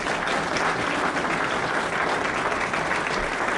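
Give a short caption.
Audience applauding.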